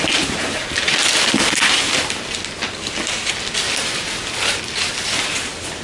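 Tissue paper and packaging rustling and crinkling as a blanket-wrapped bundle is pulled out of a cardboard box, busiest a second or two in, then dying away.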